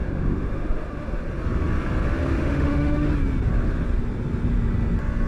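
KTM Duke motorcycle's single-cylinder engine running on the move, with wind rushing on the helmet microphone. The engine note climbs a little about two seconds in, eases back, then holds steady.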